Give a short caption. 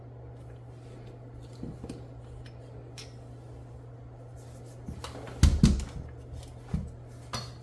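Rollers and tools being handled and set down on a silicone work mat: a few light clicks early.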